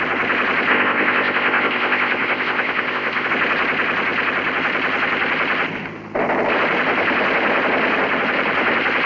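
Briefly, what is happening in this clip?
Long bursts of rapid machine-gun fire from a helicopter door gunner's machine gun.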